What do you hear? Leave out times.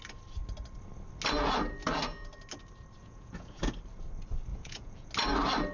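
Starter of a 1986 BMW 635CSi turning over its straight-six in about five short bursts without the engine firing, as the ignition switch is worked with a screwdriver. The cranking is weak from too little battery power supplied through jumper cables.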